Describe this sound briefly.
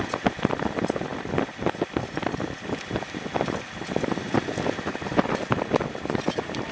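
Mini excavator's engine running, with spades scraping and clinking in stones and gravel in a dense run of short knocks and scrapes.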